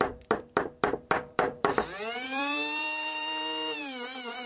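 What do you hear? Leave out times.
Small brushed electric motor from a Kyosho starter box on a 12 V battery: first a run of sharp crackling snaps as the clip sparks on the battery terminal without the motor turning.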